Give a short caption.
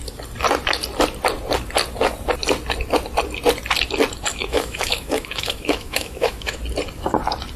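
Close-miked chewing of cheesy baked sweet corn, with a dense, continuous run of quick wet clicks and crunches as the kernels break between the teeth.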